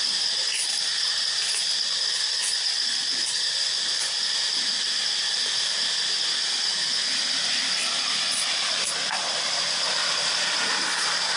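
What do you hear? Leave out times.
Steady high-pitched drone of insects.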